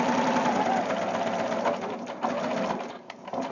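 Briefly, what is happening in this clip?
Electric domestic sewing machine stitching through fabric at a steady fast pace in two runs.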